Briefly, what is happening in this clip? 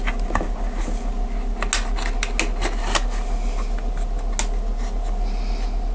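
Light clicks and rustling of wires being pressed into the channels of a plastic tool housing, with a few sharper plastic clicks.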